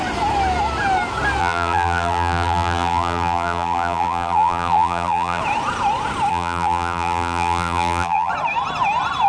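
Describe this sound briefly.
Police escort sirens yelping, several at once, their fast rising-and-falling tones overlapping.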